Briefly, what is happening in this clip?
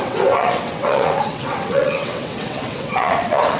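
Dogs barking in a shelter kennel block.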